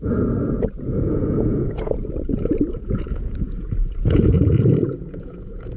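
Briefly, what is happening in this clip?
Underwater water noise picked up by a submerged camera.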